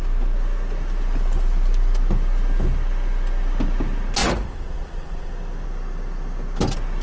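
Three sharp metallic clanks, the loudest about halfway through with a brief ring, over a steady low rumble.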